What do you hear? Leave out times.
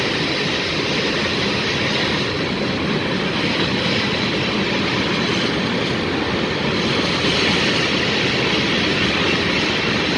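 Freight cars of a passing train rolling by on the rails: a steady, continuous noise of wheels on track that swells and eases a little.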